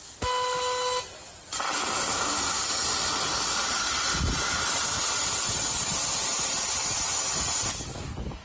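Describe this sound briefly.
30 kW fiber laser cutting head working 30 mm mild steel: two short hissing bursts with a steady whistling tone as the beam pierces the plate.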